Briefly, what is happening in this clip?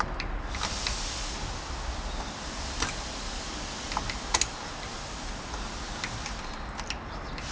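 Large steel snap ring being worked into its groove in a Chrysler 62TE transmission's input clutch drum with snap ring pliers: scattered sharp metallic clicks and scrapes over a steady low hum. The ring is a stiff fit and takes a struggle to seat.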